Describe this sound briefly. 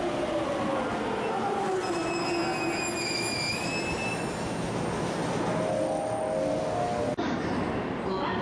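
A JR East E231-500 series Yamanote Line electric train running into the station platform. The motor whine falls steadily in pitch as the train brakes.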